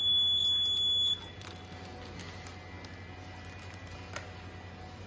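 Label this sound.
metal detector alarm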